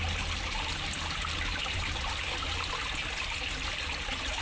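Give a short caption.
Water falling in thin streams from a pipe into a small garden fish pond, a steady trickling splash.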